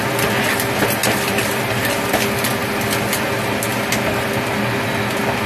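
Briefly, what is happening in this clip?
Rice frying in a pan: a steady sizzle with occasional light clicks and scrapes of a utensil against the pan, over a steady low hum.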